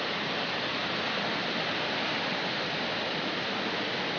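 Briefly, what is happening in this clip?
Water pouring out of a dam into churning whitewater below: a steady, unbroken rushing noise that stays even throughout.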